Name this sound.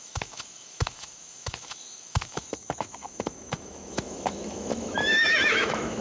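horse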